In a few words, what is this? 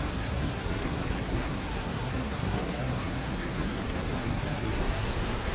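pink noise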